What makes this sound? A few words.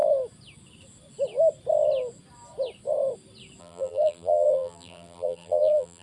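dove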